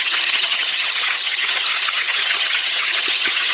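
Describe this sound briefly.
Chicken pieces sizzling in hot oil in a wok as they are stirred with a spatula, with small scrapes and clicks among the hiss.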